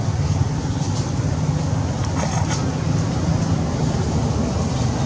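Steady low rumbling noise, with a few faint high ticks about a second and a half and two and a half seconds in.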